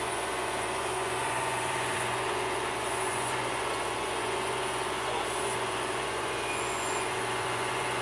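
Yanmar YB251 mini excavator's diesel engine running steadily while the boom and bucket dig into gravel, with an even, unbroken engine note.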